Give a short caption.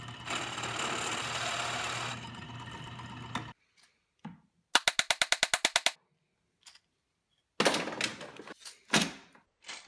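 Table saw running and cutting a small wooden block.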